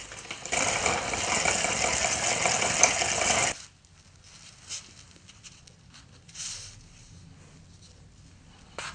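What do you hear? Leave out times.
Small spinning reel on a telescopic pen rod being cranked to spool on four-pound line.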